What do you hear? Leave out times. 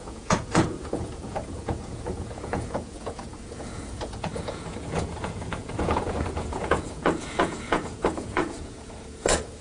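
Handling noises of a refrigerator's bottom freezer drawer door being fitted onto its slide rails and pushed shut: scattered clicks and knocks of plastic and metal.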